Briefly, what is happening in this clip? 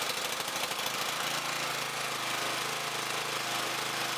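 Honda GCV160 single-cylinder four-stroke engine on a self-propelled walk-behind lawn mower, running at a steady speed.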